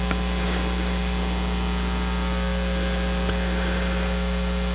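Steady electrical mains hum: a low constant buzz with fainter higher steady tones above it, broken only by a couple of faint ticks.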